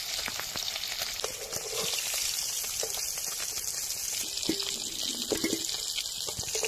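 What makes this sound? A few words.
frying oil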